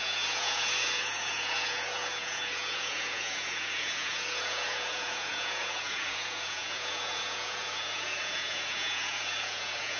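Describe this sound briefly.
Toni & Guy hot-air volumiser brush running steadily: a constant rush of blown air with a faint high whine from its motor, as it is worked through long hair.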